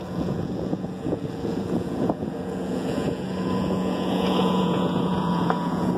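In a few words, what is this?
motorboat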